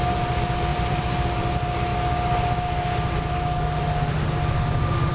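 Diesel-electric freight locomotive working as a distributed power unit, heard from on board at speed: a steady engine drone and low rumble with a constant high whine over a rushing noise. The whine weakens a little about four seconds in.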